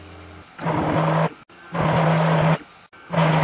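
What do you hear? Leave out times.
A CNC router spindle drives a 6.3 mm YG1 drill bit into thick aluminium plate in repeated pecks.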